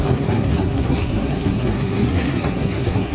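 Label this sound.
steam train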